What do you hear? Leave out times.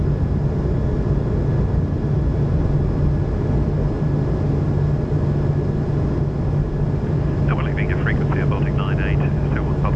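Steady flight-deck noise of an Airbus A220 in its initial climb after takeoff: a constant rush of airflow and engine noise with a steady low hum underneath.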